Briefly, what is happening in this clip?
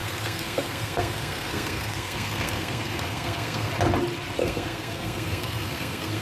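Chicken thighs frying in a pan, a steady sizzling hiss, with a few short sharp clicks scattered through it.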